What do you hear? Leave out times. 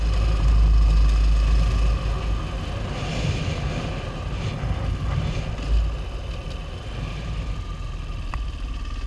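KTM dirt bike engine running as the bike is ridden along a road, with wind on the microphone.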